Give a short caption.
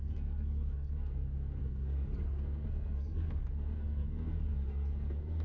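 Nissan Patrol Y60 4x4's engine running steadily under load on an off-road trail.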